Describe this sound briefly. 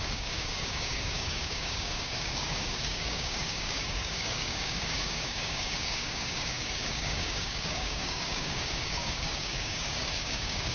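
Heavy hail and rain striking a concrete rooftop: a steady, dense hiss of drops and small hailstones hitting the surface, with a steady low rumble beneath.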